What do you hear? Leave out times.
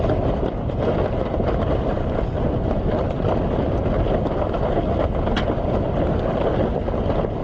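Wind buffeting the microphone on a sailing yacht under way, a loud steady rush.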